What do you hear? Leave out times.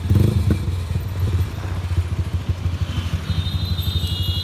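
Motorcycle being ridden on the road, its engine running steadily.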